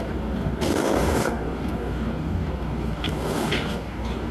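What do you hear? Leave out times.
Cold naengmyeon noodles being slurped up from a metal bowl: two long, loud slurps.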